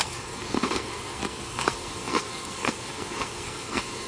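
A crisp Coca-Cola Oreo sandwich cookie bitten off with a sharp crunch at the start, then chewed with short, soft crunches about twice a second.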